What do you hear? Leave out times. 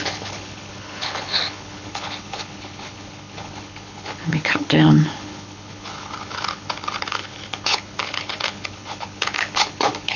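Small paper snips cutting cardstock: a string of short, sharp snips at uneven intervals, with the card rustling as it is handled.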